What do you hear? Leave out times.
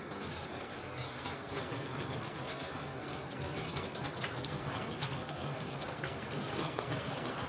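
Model container freight train rolling past on the layout's track: a steady low rumble with clicks from the wagon wheels and many short, high squeaks from the wheels.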